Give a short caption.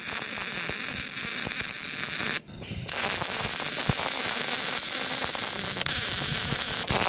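Miller 252 MIG welder arc on a steel truck frame rail, running .030 wire with 75/25 shielding gas and welding vertical-up with the wire speed turned down: a steady loud crackling hiss in four runs.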